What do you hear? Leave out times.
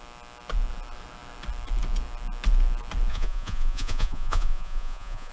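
A steady electrical hum runs underneath scattered computer-mouse and keyboard clicks and low desk thumps.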